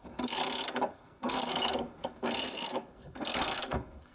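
A ratcheting wrench turning a fastener, in five short clicking bursts about a second apart.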